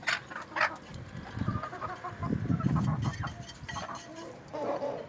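Flock of desi golden Misri chickens clucking and calling, with two short sharp calls about half a second in.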